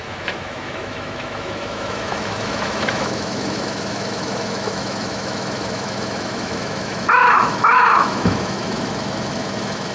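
A crow cawing twice in quick succession, about six and a half seconds in, over a faint steady outdoor background.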